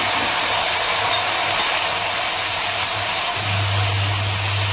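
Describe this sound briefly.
Marinated pork shoulder steaks sizzling in hot oil in a wok, a steady frying hiss.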